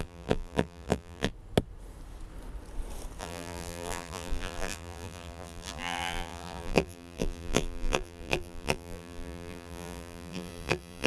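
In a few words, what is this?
stake driving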